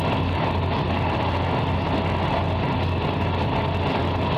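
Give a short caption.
Ship's diesel engine running steadily: a loud, even low drone with a fast, regular throb.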